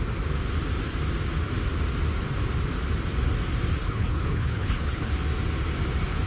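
Steady low rumble and hiss of a NSW V-set intercity electric train running along the line.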